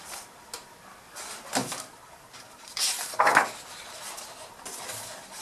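Paper pages of a large coloring book being turned and pressed flat by hand: a few short rustles, the loudest a little past halfway.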